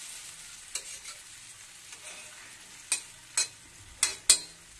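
Stuffed bitter gourds sizzling in mustard oil in a metal kadhai on low heat, while a metal spatula turns them. The spatula scrapes and clinks against the pan, with one clink about half a second in and a run of sharp clinks between about three and four and a half seconds in.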